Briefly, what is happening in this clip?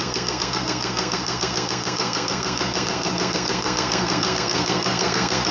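1991 Kawasaki KDX200's two-stroke single-cylinder engine idling on its own after being revved.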